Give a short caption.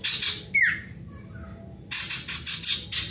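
Male sirtu songbird calling loudly.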